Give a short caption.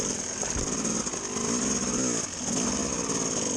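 Dirt bike engine being ridden hard, its revs rising and falling over and over as the throttle is opened and closed.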